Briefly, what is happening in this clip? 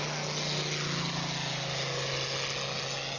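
Scale RC F4U Corsair's Moki radial engine running at takeoff power with its propeller, growing louder as the model rolls down the runway and past.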